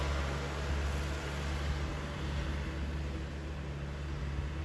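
Diesel engine of a light truck loaded with sugarcane, working hard as it climbs an uphill bend. It is a steady low drone that grows slightly quieter as the truck pulls away.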